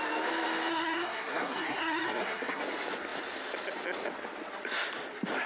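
Mitsubishi Lancer Evolution X rally car's engine heard from inside the cabin, holding a steady high-revving note at about 100 km/h on snow. It then eases off as the car slows, with a few short sharp clicks or pops near the end.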